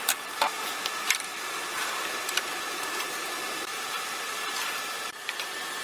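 A few sharp knocks as a heavy cedar slab tabletop is tipped over and set down on a concrete floor, over a steady hiss. A quick run of sharp taps starts near the end.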